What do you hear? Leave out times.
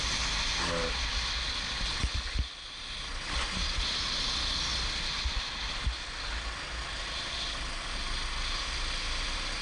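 Racing kart engine running at speed, heard from onboard with heavy wind buffeting on the microphone.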